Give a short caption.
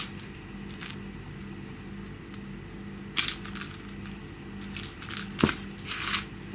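Kitten playing with a string toy on a tiled floor: scattered short scuffling and rustling noises.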